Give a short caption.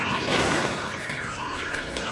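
Many birds chirping and calling at once, a dense chatter of short overlapping chirps.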